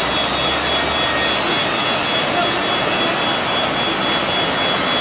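Distant TEP70 diesel locomotive approaching, its V16 diesel engine heard as a steady far-off drone and rush.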